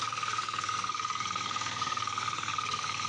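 Walk-behind reaper's small engine running steadily under load as the machine cuts soybean, with a steady high whine over the rapid engine beat.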